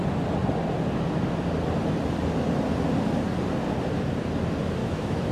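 Ocean surf breaking and washing ashore, a steady even rush, with some wind on the microphone.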